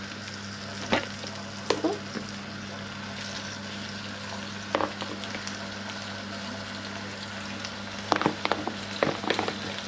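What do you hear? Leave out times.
Skinless bone-in chicken thighs sizzling steadily as they are laid into a hot pan with a little spray oil to brown.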